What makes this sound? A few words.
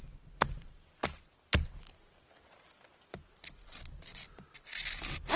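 hand saw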